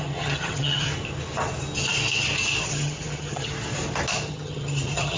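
Metal knife scraping and tapping against the metal steaming plate while cutting a soft steamed vattiappam into pieces: a few sharp clicks and a short scrape.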